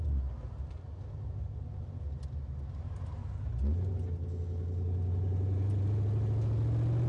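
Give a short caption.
A 1968 Camaro SS's LSX V8 engine, heard from inside the cabin while driving.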